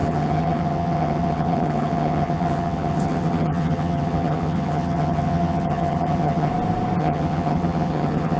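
Steady machine-like drone: a low hum under hiss with one constant, fairly high-pitched tone held throughout.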